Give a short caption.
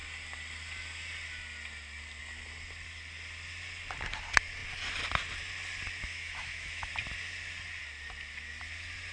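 Jeep Wrangler driving slowly off-road on new mud-terrain tyres.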